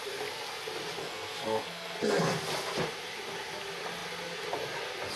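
Tomato soup cooking in an aluminium saucepan on a gas hob, with a faint steady hiss. A short, loud vocal sound comes about two seconds in.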